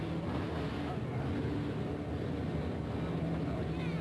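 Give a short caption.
A truck engine running steadily, with voices in the background.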